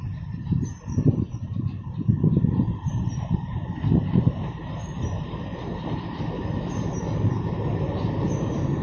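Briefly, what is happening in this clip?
ALCO WDG-3A diesel locomotive approaching under power with a freight train.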